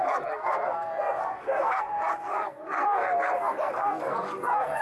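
A pack of harnessed sled dogs barking and yipping together, many overlapping high wavering whines and howl-like cries with sharp barks mixed in, without a break. It is the excited clamour of a sled team hitched and waiting to run.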